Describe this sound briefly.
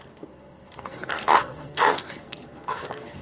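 Fork and spoon scraping and clinking against a serving tray as noodles are scooped up.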